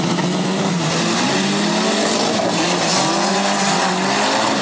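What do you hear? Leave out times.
Two drag-racing cars accelerating hard side by side down the strip, engines at full throttle with their pitch climbing and dropping at each gear change.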